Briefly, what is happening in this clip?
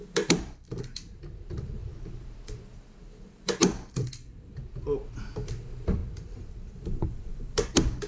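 Hand-squeezed metal staple gun driving staples into the hardwood frame of a canoe seat.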